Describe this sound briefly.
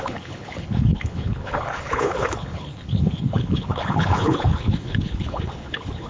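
Muddy pond water splashing and sloshing in irregular bursts, churned by someone wading waist-deep and groping along the bottom with their hands, with trickling between the splashes.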